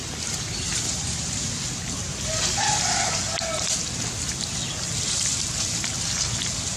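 A rooster crowing once, about two seconds in, over a steady low rumble. A single sharp click falls near the end of the crow and is the loudest sound.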